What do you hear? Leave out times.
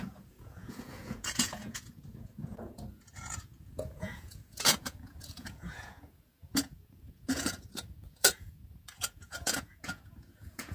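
Metal kettles and lids clinking and knocking on a makeshift block stove, with water splashing and pouring between them.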